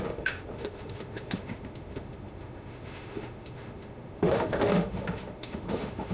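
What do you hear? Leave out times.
Dishes being washed by hand in a soapy kitchen sink: cups knock and are scrubbed, with scattered clatters.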